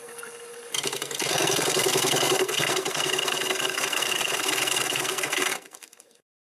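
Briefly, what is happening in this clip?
Wood lathe spinning with a steady hum.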